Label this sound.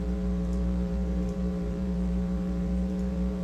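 mains hum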